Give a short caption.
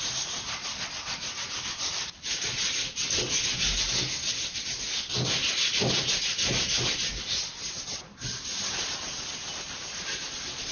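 600-grit sandpaper rubbed back and forth by hand over a black telephone housing.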